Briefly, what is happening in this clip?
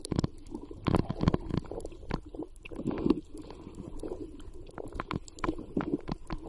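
Muffled sound picked up by a camera underwater: a constant low, uneven rumble of water moving around the camera, with many scattered sharp clicks.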